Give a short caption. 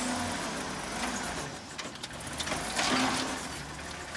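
A garbage truck's diesel engine running with shifting pitch, broken by about half a dozen sudden loud bangs and hisses.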